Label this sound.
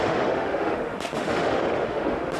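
fireworks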